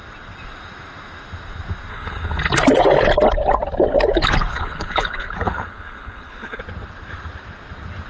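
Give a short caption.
A faint steady rush of cascading water.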